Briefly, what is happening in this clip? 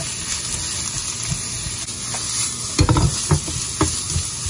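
Julienned carrot and jicama stir-fried in hot oil in a nonstick frying pan: steady sizzling.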